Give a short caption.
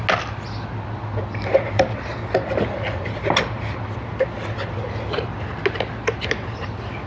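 Small objects being handled and put down by hand: irregular clicks, taps and light knocks.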